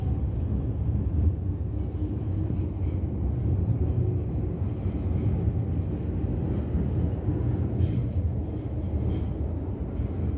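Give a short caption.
Hong Kong MTR M-Train electric multiple unit heard from inside the car as it pulls out of a station and picks up speed: a steady low running rumble that slowly grows louder, with a few faint clicks.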